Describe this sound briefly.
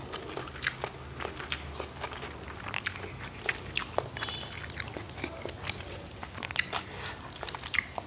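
Close-miked chewing and biting of a person eating rice with fried long eggplant and omelette by hand, with frequent short crunchy clicks of mouth and food.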